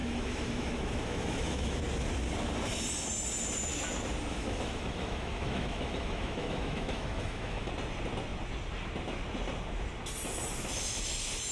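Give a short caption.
A freight train's wagons rolling past slowly, steel wheels squealing high on the rails.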